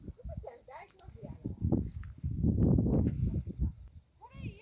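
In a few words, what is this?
microphone noise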